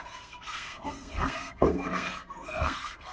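A brick scrubbed back and forth over coarse salt on a hot new iron dosa tawa: a gritty rasping scrape that swells with each stroke, with a few heavier low thuds among the strokes. The salt is burned on with the gas left on, to scour and season the new griddle.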